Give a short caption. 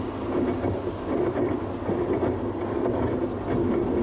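Bosch Hydrosensor WFP3300 front-loading washing machine tumbling a wash load.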